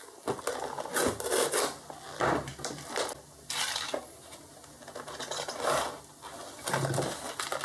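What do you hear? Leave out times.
Hands unwrapping a taped, plastic-wrapped cardboard parcel: irregular crinkling, rustling and tearing.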